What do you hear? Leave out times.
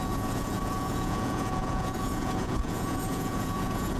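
Canadian Pacific diesel freight locomotive running at speed alongside, its engine drone and rolling wheel noise mixed with the road and wind noise of the vehicle pacing it, steady throughout with a faint constant whine.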